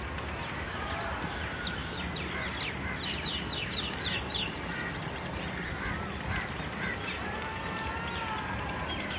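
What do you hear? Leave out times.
Birds calling and chirping over a steady outdoor background hiss.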